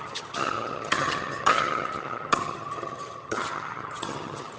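Pickleball rally: solid paddles striking the hollow plastic ball in quick exchanges, about six sharp pocks half a second to a second apart, each ringing on in a large indoor hall.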